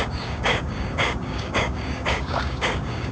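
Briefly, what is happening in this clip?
Kapalbhati (fire breath) through the right nostril with the left held closed by a finger.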